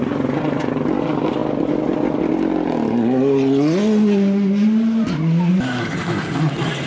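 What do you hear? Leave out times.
Rally cars on a gravel stage, engines revving hard and falling back through gear changes as they pass at speed, with tyre and gravel noise.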